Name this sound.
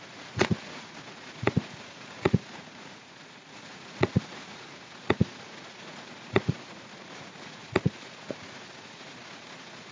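computer mouse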